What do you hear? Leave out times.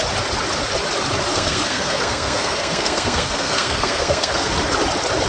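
Shallow rocky stream running and trickling over stones, a steady water sound.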